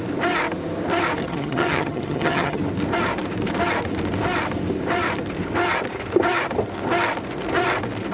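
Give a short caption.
Inside a car driving in heavy rain: rain on the windshield and roof over a steady engine and road hum.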